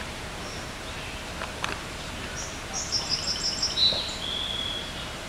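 A songbird sings one short phrase of rapid high notes that steps down in pitch about halfway through, over steady outdoor background noise with a few faint clicks.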